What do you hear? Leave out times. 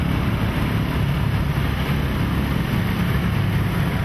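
Steady low drone of a motor vehicle's engine running at low speed, with road and wind noise, heard from on board the vehicle.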